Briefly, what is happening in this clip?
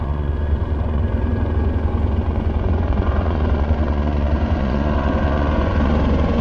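Helicopter flying overhead, its rotor beating steadily and growing louder as it comes closer.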